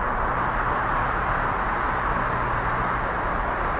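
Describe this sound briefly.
RC Logger RC EYE One Xtreme quadcopter's electric motors and propellers running in flight, heard through its onboard camera as a steady buzz with a high whine.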